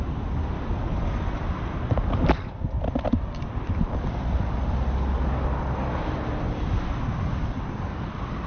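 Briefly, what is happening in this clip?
Steady low rumble of idling motorcycles and passing road traffic.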